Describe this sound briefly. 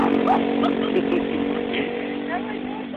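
2005 Honda TRX ATV engine revving hard while the quad spins donuts in dirt, its pitch rising and falling again and again.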